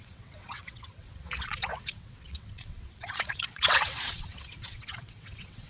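A hand splashing and scooping in shallow muddy water, several short splashes with the loudest about four seconds in, over a low steady rumble.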